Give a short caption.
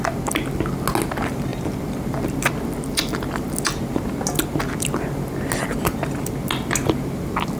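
Close-up eating sounds from a raw blue swimming crab salad: biting, crunching and chewing, with many sharp clicks and a few longer crunching bursts.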